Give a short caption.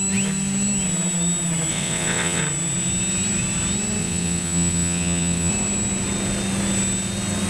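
Quadcopter camera drone's electric motors and propellers whining, heard loud and close from the drone itself.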